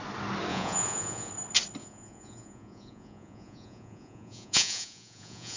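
Short, sharp bursts of hiss from work on a refrigerator's sealed-system piping, with a thin high whistle from about half a second in and the loudest burst near the end.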